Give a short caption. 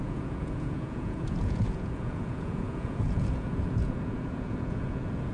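Opel Astra Coupe driving through town at a steady pace: continuous engine and tyre noise, with a few light knocks along the way.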